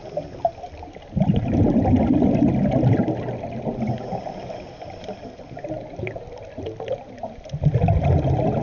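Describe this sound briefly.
A scuba diver breathing through a regulator underwater.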